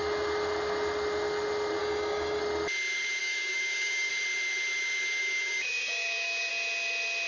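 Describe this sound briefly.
Sandblast cabinet in use: the blast gun hissing steadily as abrasive strips paint from a small pressed-steel toy part, over a steady machine drone.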